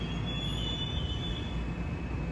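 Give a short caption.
Metro-North commuter train on the rails.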